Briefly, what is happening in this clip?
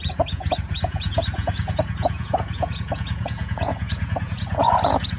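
Newly hatched chicks peeping continuously in the nest, with a broody hen clucking over them.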